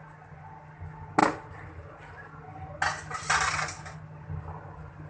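Raw mango pieces tipped from a perforated steel colander into a kadhai, clattering against the metal: one sharp clack about one and a half seconds in and a second, longer clatter of pieces tumbling into the pan a little past the middle.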